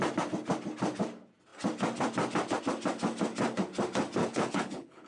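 Hand scraper working quickly back and forth over a car's steel roof, stripping the glued-on vinyl-top backing. It makes even strokes about six or seven a second, in two runs with a short break about one and a half seconds in.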